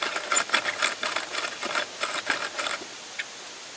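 Old hand-cranked geared hand drill boring into a wooden stake: a fast clicking rattle of the gears and the bit cutting wood, stopping about three seconds in as the hole is made. Its spindle is slightly bent, so the bit wobbles as it turns.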